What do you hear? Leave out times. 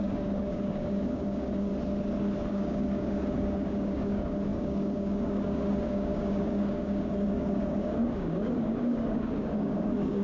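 Yamaha WaveRunner personal watercraft engine running under way.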